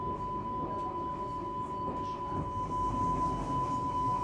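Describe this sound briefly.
Door-closing warning signal of a Hamburg DT4 metro train standing at a station.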